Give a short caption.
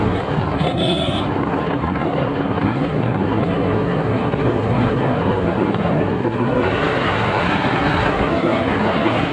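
Steady wind rushing over the microphone of a moving motorcycle.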